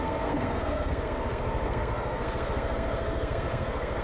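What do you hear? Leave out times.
KTM 690 Enduro R's single-cylinder engine running, heard with wind on the helmet-camera microphone.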